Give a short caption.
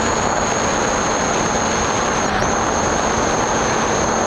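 Onboard audio of a Skyhunter FPV plane in flight: a steady rush of wind over the airframe, with the electric pusher motor and propeller giving a steady high whine and a low hum.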